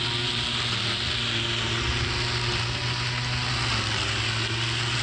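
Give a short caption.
Cordless battery-powered grass trimmer with plastic cutting blades running steadily while cutting lawn grass: an even motor hum with a hiss over it.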